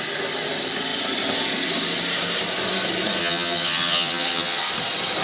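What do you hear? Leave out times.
Model tram running on 00/H0 track, its old Bachmann PCC 12-volt DC motor and gears whirring steadily with wheel-on-rail rumble. It grows steadily louder as the tram comes closer.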